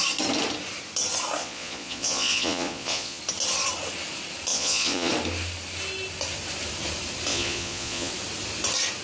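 A metal spatula scrapes and stirs a banana-flower, potato and chickpea mixture around a kadai in repeated, irregular strokes about once a second. A steady faint sizzle of frying in oil runs underneath.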